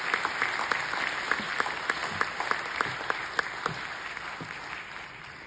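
Audience applauding, with loud single claps close by standing out from the crowd's clapping; the applause fades away over the last two seconds or so.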